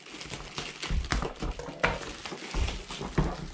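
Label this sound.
plastic wrapping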